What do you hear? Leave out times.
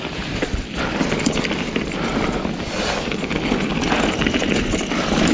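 Mountain bike rolling over a rough trail: tyres crunching over stones, with frequent small knocks and rattles from the bike.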